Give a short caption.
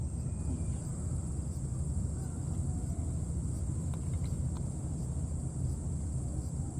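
Cicadas droning in a steady high-pitched chorus over a low rumble.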